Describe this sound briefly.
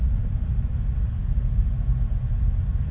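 Steady low rumble of the Starlite Pioneer ferry's engines, heard on board.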